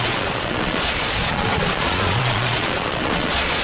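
A salvo of artillery rockets launching, a loud steady rushing roar of rocket motors with no break.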